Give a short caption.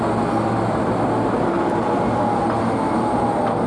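A steam locomotive working with rhythmic chuffs.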